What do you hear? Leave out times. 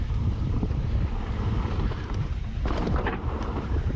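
Wind buffeting a GoPro's microphone as a Trek 29er full-suspension mountain bike descends a dirt trail. Under the wind there is a steady low rumble from the tyres and frequent knocks and rattles as the bike hits bumps.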